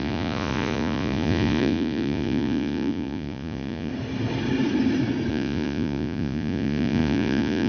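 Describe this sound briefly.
Hungarian MÁV-START passenger coaches rolling past along the track, their wheels running on the rails with a steady rumble.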